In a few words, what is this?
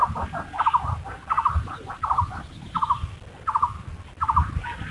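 animal call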